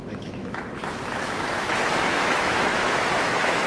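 A large audience applauding; the clapping builds up about a second in and then holds steady.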